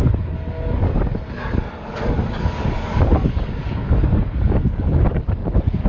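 Volvo EC210B LC hydraulic excavator's six-cylinder diesel engine running under load as the machine swings and dumps a bucket of dirt into a dump truck. The dirt and stones pour into the truck's bed with a rush of noise from about one and a half to three seconds in.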